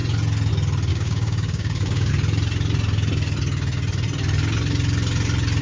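Boat engine running at a steady speed, a loud, even low drone.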